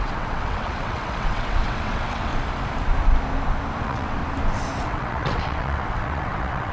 Walt Whitman Avenue, Mount Laurel, NJ, USA - Outside of the Mount Laurel Library
This recording was taken outside at the entrance of the Mount Laurel Library during the middle of the day.